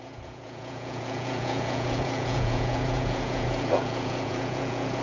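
Prototype low-speed belt-sander sharpening machine running with a steady motor hum, growing louder over the first two seconds, with a brief tick about four seconds in.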